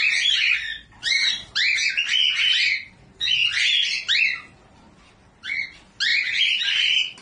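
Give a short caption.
Pet cockatiels calling.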